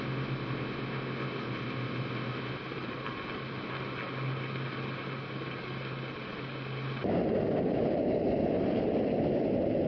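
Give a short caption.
Helicopter noise across hard cuts between clips.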